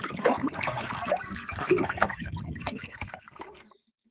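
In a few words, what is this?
lake waves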